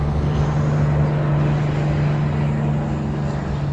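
A motor or engine running with a steady low hum, over a haze of noise, swelling slightly in the first half.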